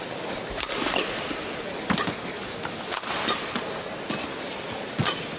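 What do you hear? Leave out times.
Badminton rally.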